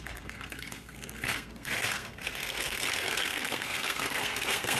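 Thin translucent paper sleeve crinkling and rustling as it is handled and peeled back from a sheet of stickers. The rustle is light at first, with one sharper crackle about one and a half seconds in, and grows denser and louder from about three seconds in.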